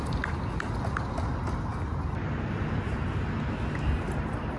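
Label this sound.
BMX bike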